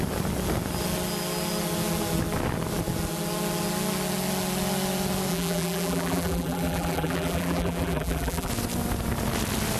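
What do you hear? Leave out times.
Multirotor drone's electric motors and propellers humming steadily, heard through the onboard camera.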